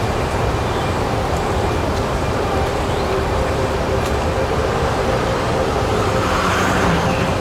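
Downtown street traffic: cars and trucks running and driving by in a steady hum, with one vehicle passing closer and louder about seven seconds in.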